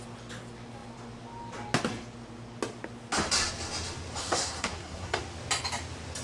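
Stainless steel bowls and utensils clinking and knocking on a steel counter as bibimbap toppings are placed in the bowls, in irregular sharp knocks with the loudest just before two seconds in. A steady low kitchen hum runs underneath and grows louder about three seconds in.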